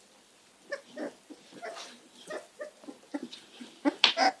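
Young American Staffordshire terrier puppies making short, irregular calls, with a louder quick run of them near the end.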